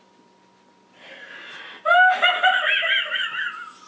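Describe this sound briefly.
A woman's high-pitched laughter during a laughing fit, in two bouts.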